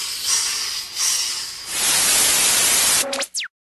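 Static-like hiss: a rushing noise that settles into a steady, even hiss about halfway through. Near the end it gives way to a brief low tone and a quick falling whistle, then cuts off suddenly.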